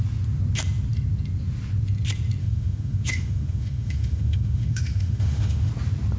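A handful of sharp little clicks and snips, about a second or so apart, from a small object being handled at a desk. A steady low hum lies underneath.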